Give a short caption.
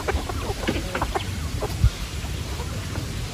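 Chickens clucking off and on while foraging, with scattered short taps and calls.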